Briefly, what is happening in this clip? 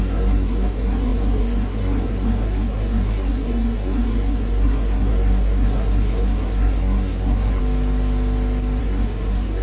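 Steady electrical mains hum with an even layer of hiss. Nothing else is heard.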